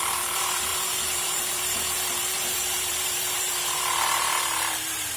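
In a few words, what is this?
jigsaw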